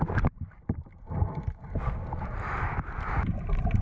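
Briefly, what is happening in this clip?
Water sloshing and gurgling with many short knocks and splashes.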